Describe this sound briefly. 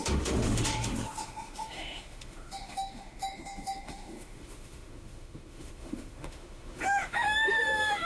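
Goats bleating several times.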